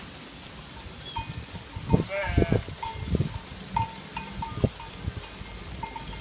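A flock of sheep grazing; one sheep bleats once about two seconds in. Small bells clink repeatedly throughout, with a few low thumps in the middle.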